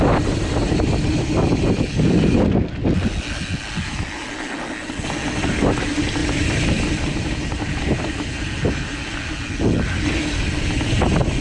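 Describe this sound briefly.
Mountain bike ridden fast down a dirt singletrack: tyres rolling over dirt and the bike rattling over bumps, with wind noise on the camera microphone.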